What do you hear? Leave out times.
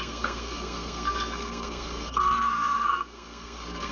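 Bench grinder running steadily, with a small steel part pressed against the spinning wheel in bouts of high-pitched grinding.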